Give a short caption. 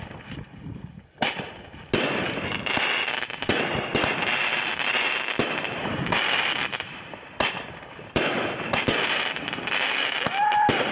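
Fireworks going off.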